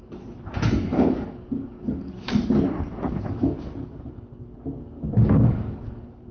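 Knocks and clunks of a stainless countertop microwave being picked up and handled as it is lifted toward a shelf, with a louder low thump about five and a half seconds in.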